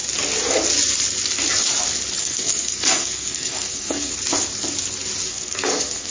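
Raw rice toasting in ghee and oil in a non-stick kadai with a faint steady sizzle. A wooden spatula stirs it, scraping across the pan about once a second at uneven intervals. This is the rice being lightly fried on a low flame before the water goes in.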